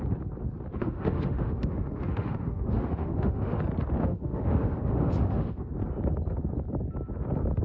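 Heavy wind noise buffeting the microphone, with the thuds of a horse's hooves cantering on sand arena footing under it.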